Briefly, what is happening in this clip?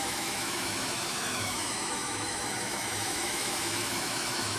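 DryBar Buttercup hair dryer running steadily, blowing hair straight over a round brush, the rush of air shifting slightly as the dryer is moved through the hair.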